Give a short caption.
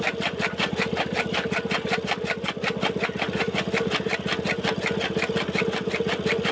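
Small petrol engine running steadily, belt-driving a chaff cutter (toka) that is chopping green fodder, with a rapid, even pulsing.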